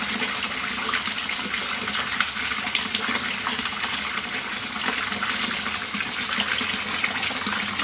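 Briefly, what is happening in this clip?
Steady rush of running, splashing water in a goldfish pond, continuous and even, with a couple of brief ticks.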